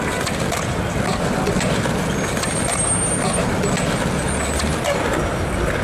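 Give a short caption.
Skateboard rolling on a smooth floor.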